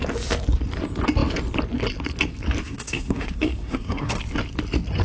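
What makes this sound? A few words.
eating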